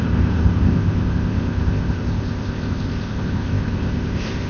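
Toyota 4Runner engine running steadily at low revs, a low, even hum heard from inside the cabin.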